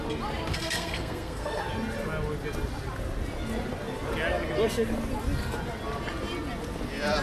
A walk through the city - A walk through the city The Hague (part 7)
13 January